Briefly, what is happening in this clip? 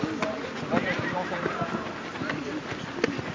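Indistinct voices of young football players calling across a pitch, with scattered thuds of footballs being kicked and played.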